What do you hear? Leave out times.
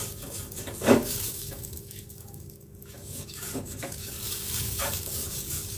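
Silicone brush swept back and forth over a hot nonstick frying pan, spreading oil, with a faint sizzle.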